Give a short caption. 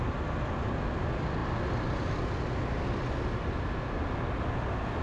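City road traffic heard on the move: motor scooter and car engines under a steady low rumble of wind on the microphone.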